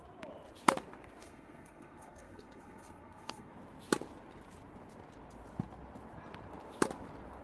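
Tennis ball struck three times with one-handed topspin backhands, a sharp pop from the racket strings about every three seconds. Before each hit comes a softer thud as the ball is dropped and bounces on the hard court.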